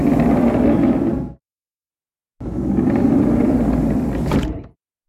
Sound effects > Objects / House appliances
DOORSlid-Samsung Galaxy Smartphone, CU Vinyl Patio Door, Slide Open, Close Nicholas Judy TDC
A vinyl patio door sliding open and closed. Recorded at Lowe's.
close, door, foley, open, patio, Phone-recording, slide, vinyl